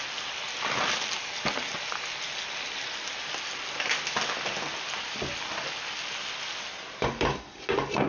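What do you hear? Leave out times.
Chicken, broccoli and cauliflower sizzling in a frying pan: a steady hiss with scattered sharp crackles.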